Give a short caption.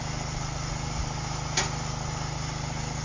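Small petrol-engine air compressor running steadily.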